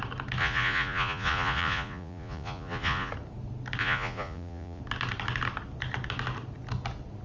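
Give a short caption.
Typing on a computer keyboard: runs of rapid keystrokes broken by short pauses, as code is written.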